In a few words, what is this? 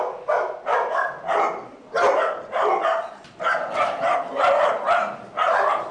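dog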